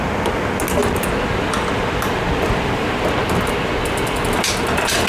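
Irregular light metallic clicks and rattles from a bicycle chain being broken with a chain breaker tool and pulled off the cassette and rear derailleur. The clicks are sparse at first, then come thicker and loudest near the end.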